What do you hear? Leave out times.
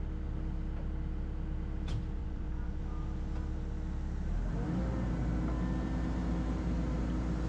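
Cat compact excavator's diesel engine running, heard from the operator's seat.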